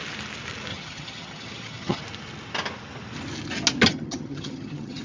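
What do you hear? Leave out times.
Scattered sharp metallic clicks and knocks as a caravan's drawbar-mounted bicycle carrier and hitch are handled.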